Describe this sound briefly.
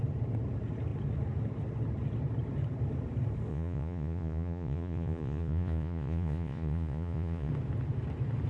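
Steady engine and road noise of a Suzuki Vitara driving, heard from inside the cabin as a low rumble.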